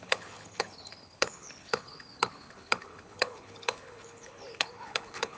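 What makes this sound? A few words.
mallet and chisel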